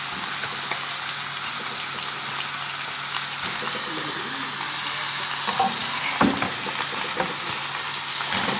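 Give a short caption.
Sliced red onions sizzling in oil in a nonstick pan, stirred with a wooden spoon that knocks and scrapes against the pan.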